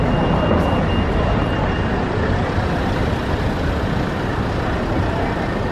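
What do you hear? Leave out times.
Busy city street ambience: a steady wash of traffic noise with the voices of passing crowds mixed in.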